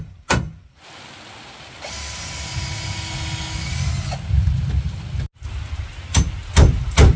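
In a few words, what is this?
wood striking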